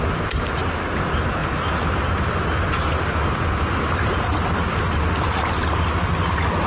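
Steady rush of flowing river water around a kayak, with one sharp click about half a second in.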